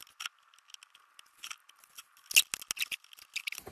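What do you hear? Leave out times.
Small sharp clicks and scrapes of a soldering iron and a metal hand tool working on a battery's circuit board while it is being desoldered.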